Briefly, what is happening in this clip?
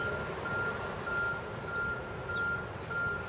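Steady intersection traffic.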